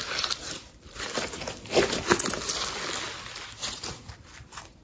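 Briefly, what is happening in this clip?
Glossy slime mixed with clay and glitter being squeezed, stretched and pressed by hand, giving dense sticky crackling and popping.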